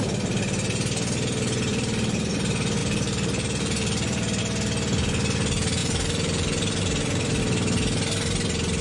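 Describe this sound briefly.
Boat engine running steadily and loudly while under way.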